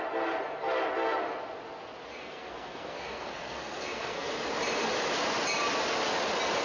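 Diesel locomotive horn sounding two blasts of a multi-note chord, followed by the rising rumble and clatter of a CSX freight train coming past.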